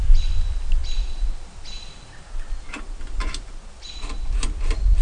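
Scattered light clicks and taps from a titanium hot tent stove being handled, most of them in the second half, over a steady low rumble.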